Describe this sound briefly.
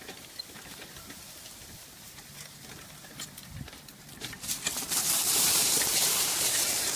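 Wheels of a dog-drawn FireAnt tricycle and the dogs' trotting paws rolling over grass with a rustle and scattered ticks.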